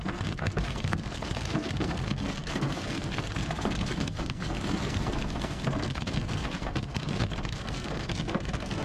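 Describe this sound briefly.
Heavy rain and hail pelting a car's roof and windshield, heard from inside the car: a dense, steady patter of impacts over a low rumble.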